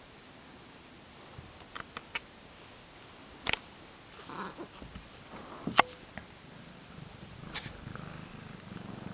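Three-week-old Siamese kittens at play: a few sharp clicks and taps, the loudest about five and a half seconds in, and a faint low purr in the last couple of seconds.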